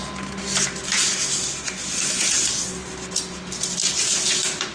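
A sheet of paper being folded and creased by hand: irregular crinkles and sharp rustles, about one or two a second, over a faint steady low hum.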